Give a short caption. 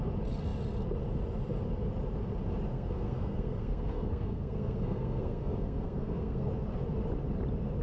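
Wind and road noise on a bicycle-mounted action camera while riding: a loud, steady rush.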